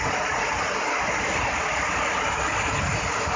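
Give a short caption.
Waterfall cascading down a rocky face: a steady, unbroken rush of water.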